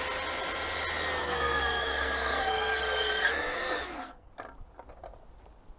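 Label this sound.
miter saw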